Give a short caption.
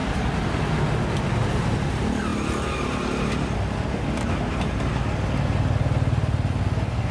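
Steady outdoor street noise dominated by the low rumble of road traffic running by.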